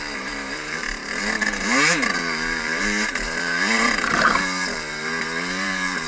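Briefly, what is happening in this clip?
Fantic 50 Scuderia's small two-stroke engine revving up and down over and over as the enduro bike rides a dirt trail.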